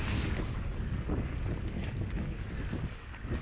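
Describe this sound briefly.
Wind buffeting the microphone of a mountain bike descending at speed, over the rumble and knocks of the bike's tyres and frame on a rough dirt trail.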